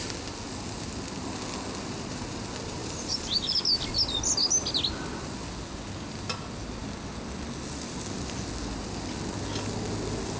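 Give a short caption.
A thick steak sizzling steadily as it sears on the grill of a steel Firebox stove.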